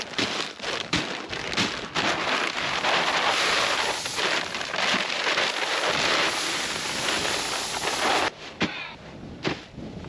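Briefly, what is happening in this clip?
Shelled corn poured from a feed bag onto a pile on the ground.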